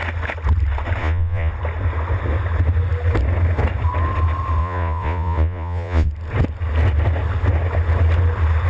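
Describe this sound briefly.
Loud rush of water and wind against a GoPro mounted on the nose of a stand-up paddleboard as it is paddled and surfed through breaking waves, with a heavy low rumble of buffeting.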